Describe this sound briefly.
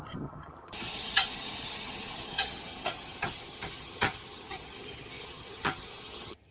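Food sizzling in a frying pan.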